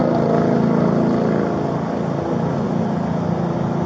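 A motor vehicle's engine running, growing fainter over the first couple of seconds and then settling to a steady lower hum.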